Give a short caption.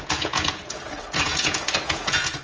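Handfuls of rough stones dropped into a pressure cooker pot, rattling and clattering against the metal and against each other, again and again.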